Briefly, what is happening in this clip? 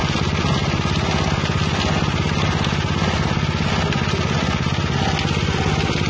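Galangal grinding machine driven by a 6.5 hp engine, running steadily at full speed while it mills galangal, the engine drone mixed with the hiss and rattle of the crushed material.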